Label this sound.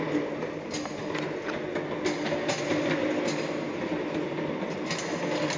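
chair wheels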